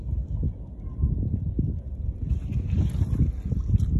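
Wind buffeting the microphone, an uneven low rumble that comes and goes in gusts.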